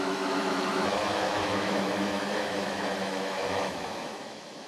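DJI MG-1P agricultural spraying octocopters, their rotors humming and buzzing steadily in flight; the sound fades away near the end.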